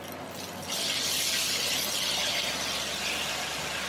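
Cabbage and carrots with freshly added oyster sauce sizzling in a hot nonstick wok while being stirred with a spatula; the sizzle gets louder about a second in and then holds steady.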